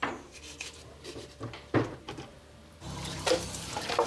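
Scattered knocks and clatters of a knife on a cutting board as a raw chicken is cut up, then raw chicken pieces going into an aluminium pot, with one sharp, loud knock about three and a half seconds in.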